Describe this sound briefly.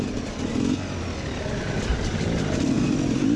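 Sherco enduro motorcycle engine revving up and down over and over as the bike is ridden slowly through a rocky stream bed.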